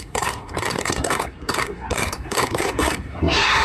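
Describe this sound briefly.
Young girls of a cheerleading squad shouting a cheer together.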